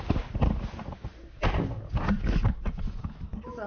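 Irregular knocks, clicks and short clatters of things being handled on a kitchen counter beside an espresso machine, over a low rumble.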